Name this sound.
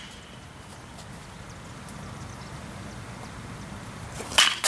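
baseball bat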